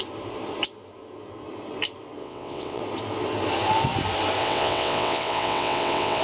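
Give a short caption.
Handheld hair dryer blowing: a steady rush of air with a motor whine.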